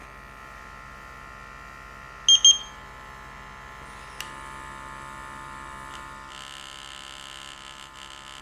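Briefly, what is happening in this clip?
Bedfont NObreath FeNO monitor's internal pump humming steadily.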